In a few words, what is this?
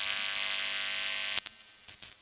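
electrical hum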